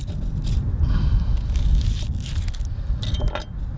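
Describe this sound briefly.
Kitchen knife cutting and peeling a raw onion on a wooden cutting board: a string of crisp crackles and crunches from the dry skin and the cuts, over a steady low rumble.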